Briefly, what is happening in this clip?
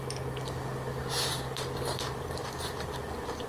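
Close-up chewing of green papaya salad with pig ear: a stream of irregular sharp crunches from the crisp shredded green papaya and the gristly pig ear.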